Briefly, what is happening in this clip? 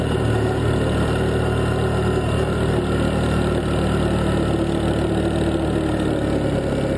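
ATV engine running steadily while riding along a dirt trail.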